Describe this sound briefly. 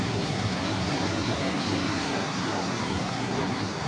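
Ocean surf breaking and washing in: a steady rushing noise with no distinct crashes.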